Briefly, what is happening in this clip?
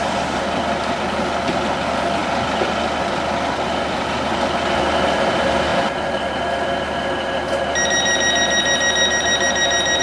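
British Rail Class 156 diesel multiple unit running into the platform, with a sharp hiss and a high brake squeal as it stops.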